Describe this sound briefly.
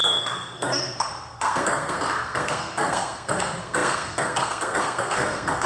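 Table tennis rallies.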